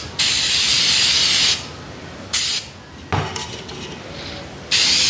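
Aerosol spray paint can hissing in bursts: a short puff, a long spray of over a second, another short puff, then a final spray near the end. A light knock about halfway through.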